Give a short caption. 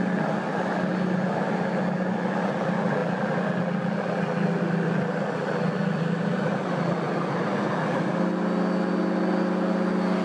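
Paramotor engine and propeller running steadily in flight, the engine note shifting a few times.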